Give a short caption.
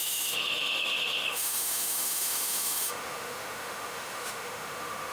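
Water hissing into steam under a small soldering iron pressed through a damp cloth onto wood, steaming out a crushed dent.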